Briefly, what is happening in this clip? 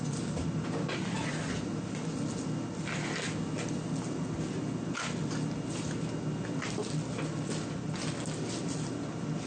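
Hands kneading and squeezing a soft mashed-potato dough on a tray.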